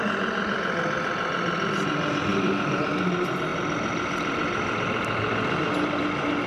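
Engine sound of a 1/14-scale RC MAN truck, pulling a loaded lowboy trailer slowly past, heard as a steady truck engine note at low speed over the constant hum of a crowded exhibition hall.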